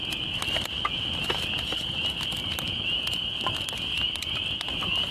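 A steady high-pitched chorus of many frogs calling without a break, the loudest sound here. Over it a campfire of split kindling crackles, with scattered sharp pops and clicks as the sticks burn and are laid on.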